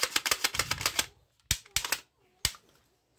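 Plastic toy rifle's trigger mechanism clicking: a fast run of sharp clicks for about a second and a half, then a few single clicks.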